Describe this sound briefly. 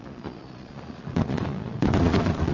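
Aerial firework shells bursting.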